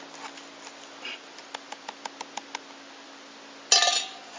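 A metal spoon clatters loudly against a blue enamel cup once, about three and a half seconds in, with a short metallic ring. Before it come a few light ticks.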